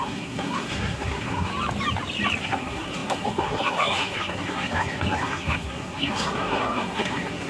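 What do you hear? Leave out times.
A large flock of chickens clucking, with many short calls overlapping one another without a break.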